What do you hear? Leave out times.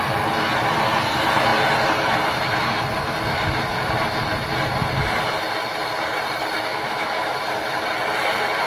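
Gas blowtorch burning steadily with a hiss, heating a stuck screw to free it.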